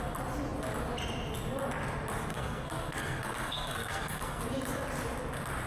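Table tennis balls being hit back and forth across several tables: irregular sharp clicks of ball on paddle and table, with a couple of short ringing pings.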